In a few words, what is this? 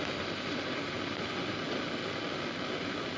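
static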